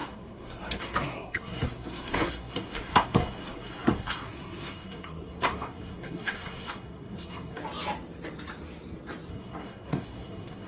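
Irregular light taps and scuffs, with a few sharper knocks in the first half: a dog in booties shifting and stepping about on a tile floor.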